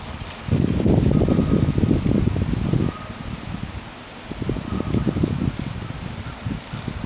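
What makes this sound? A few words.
wind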